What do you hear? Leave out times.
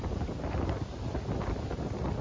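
Wind buffeting the microphone on the open deck of a moving cruise boat, in constant uneven gusts, over the low rumble of the boat underway.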